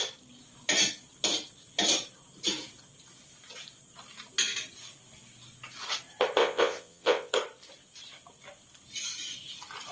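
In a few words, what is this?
spoon and bowl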